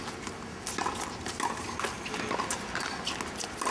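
Tennis rally on a hard court: a few sharp pops of the ball on the racket and court, about a second apart, with lighter footstep taps between. The loudest pop, near the end, is a backhand racket strike.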